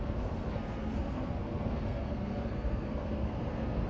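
Steady city vehicle noise: a low rumble with a steady engine or motor hum.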